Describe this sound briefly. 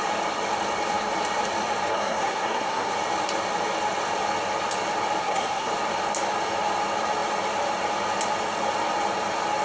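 Kaffelogic fluid-bed coffee roaster running, its fan blowing a steady hot-air rush through the tumbling beans.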